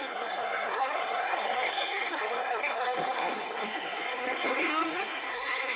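Television playing an American football broadcast: a steady crowd din with indistinct play-by-play commentary.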